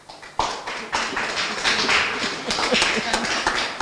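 A small audience applauding, the clapping starting about half a second in and continuing steadily.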